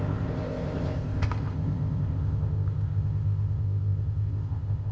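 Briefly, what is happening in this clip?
Mansory G900's 4.0-litre V8 heard from inside the cabin while driving, its engine note rising and falling as the driver accelerates and shifts.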